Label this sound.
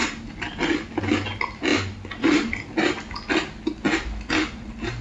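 chewing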